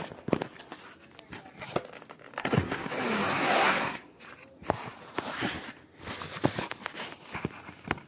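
Crunchy rustling and scraping of kinetic sand being handled in a cardboard tray, with scattered sharp clicks and knocks, and a louder scraping rush lasting about a second and a half, about two and a half seconds in.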